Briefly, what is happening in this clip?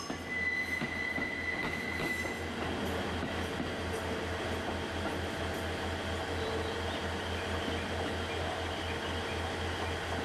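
A train at a station.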